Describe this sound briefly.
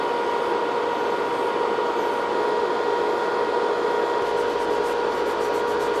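Electric nail drill and table dust-collector fan running steadily while acrylic or gel nails are filed: an even whir with a constant humming tone.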